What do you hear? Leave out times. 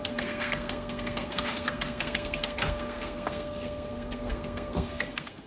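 Computer keyboard keys and mouse buttons clicking, scattered and irregular, over a faint steady hum.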